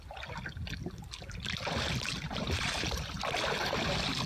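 Sea water sloshing and splashing against the hull of a small outrigger boat. It is quiet at first, then grows louder about two seconds in and surges twice.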